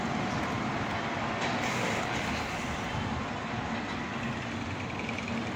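Roller coaster train rolling along its steel track, a steady rumbling noise.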